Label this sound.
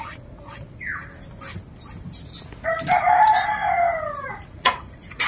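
rooster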